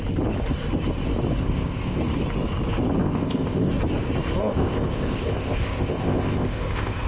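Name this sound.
wind noise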